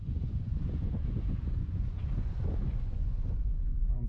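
A small car's engine and tyres give a steady low rumble, heard from inside the cabin, as it goes down a steep hill. Wind buffets the microphone throughout.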